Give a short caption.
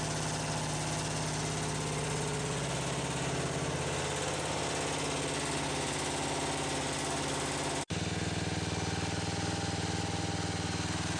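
1975 Gilson Hydro 16 garden tractor's engine running steadily just after starting.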